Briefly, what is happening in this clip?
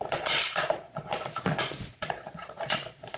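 Hand tools and engine parts clicking, tapping and rattling during hands-on work at the EGR valve and cooler of a diesel engine.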